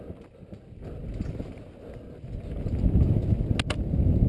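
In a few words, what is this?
mountain bike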